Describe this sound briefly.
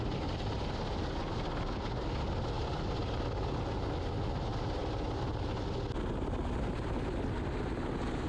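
UH-60 Black Hawk helicopter flying in low and hovering overhead, its rotor and turbine noise steady and loud.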